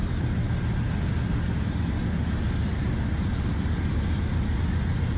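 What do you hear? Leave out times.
Steady low rumble of a freight train passing on a neighbouring track.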